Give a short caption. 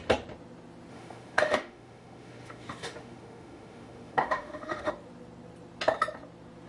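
Kitchenware handled off to the side.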